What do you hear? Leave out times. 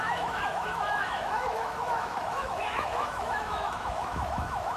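Emergency-vehicle siren sounding in fast, repeated rising-and-falling sweeps.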